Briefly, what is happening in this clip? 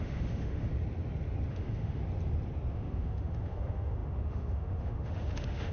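Steady low roar of water rushing through a dam's spillway tailwater, even in level throughout.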